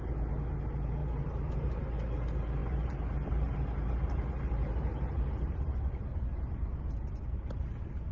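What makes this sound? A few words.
truck engine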